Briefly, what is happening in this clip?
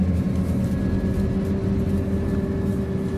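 Scania K230UB bus's five-cylinder diesel engine heard from inside the passenger saloon while under way, a steady drone whose pitch drifts slightly up and down, over road and tyre noise.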